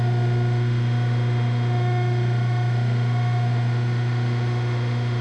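Hydraulic shop press running with a steady hum while its ram pushes a rubber torque-rod bushing down into a steel reducing cartridge.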